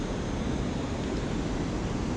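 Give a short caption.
Steady rushing of river water pouring over a dam spillway, an even, unbroken wash of falling water.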